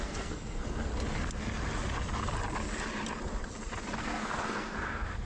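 Mountain bike riding down a trail: wind rushing over the microphone over the steady rumble of tyres on the track, with a few sharp clicks and rattles.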